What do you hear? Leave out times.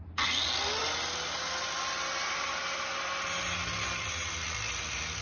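A few knocks and clunks as a wooden drawer is opened and an angle grinder is taken out.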